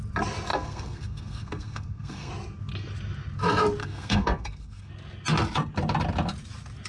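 Wrench and metal air-line fittings clicking and knocking as the fittings of a truck air dryer are worked loose, with a few louder knocks in the second half. A steady low hum runs underneath.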